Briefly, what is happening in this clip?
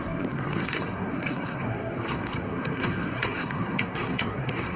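Crisp panipuri shells crunching and being chewed.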